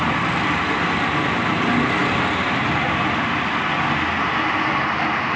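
Steady rushing hiss of LPG being decanted through a hose from a large cylinder into a small domestic gas cylinder.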